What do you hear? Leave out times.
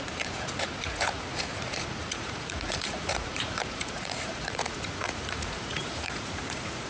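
Boiled crab shells cracking and crunching as the crabs are broken apart by hand and bitten, with chewing: many irregular sharp clicks and snaps.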